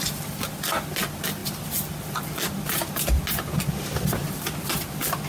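Tarot cards being shuffled by hand, a quick, irregular run of soft card snaps and slides, several a second.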